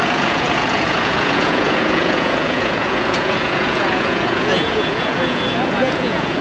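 Steady engine and road noise from a bus and passing traffic close by, with people's voices in the background.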